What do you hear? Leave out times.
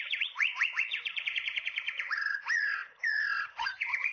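White-rumped shama (murai batu) singing: quick, varied whistled and chattering phrases.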